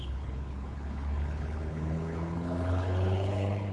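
A motor vehicle engine accelerating: its pitch climbs from about one and a half seconds in and is loudest near the end, over a steady low rumble.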